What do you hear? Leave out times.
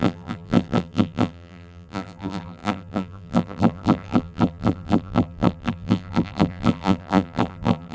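Walnuts being chopped with a broad cleaver on a wooden cutting board.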